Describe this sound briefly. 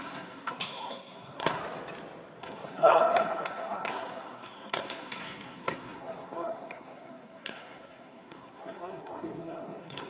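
Badminton rackets striking shuttlecocks in a fast coaching drill.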